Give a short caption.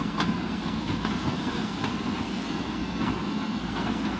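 JCB backhoe loader's diesel engine running steadily while the backhoe arm works, with a few short knocks and clanks scattered through.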